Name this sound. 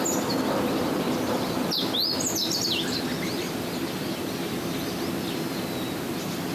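bird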